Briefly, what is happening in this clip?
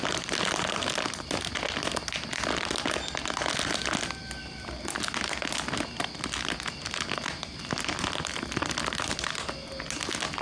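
Clear plastic packaging bag around an airsoft rifle crinkling and rustling as it is handled and pulled open, on and off, with a few sharp snaps.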